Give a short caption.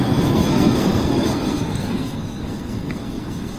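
Remote-canister gas stove burner.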